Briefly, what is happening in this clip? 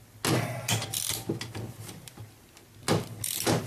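Hand-held power ratchet running rocker-box bolts down into a 1961 Harley-Davidson XLCH Sportster cylinder head in short bursts, with small metal clicks of the socket and bolts between runs.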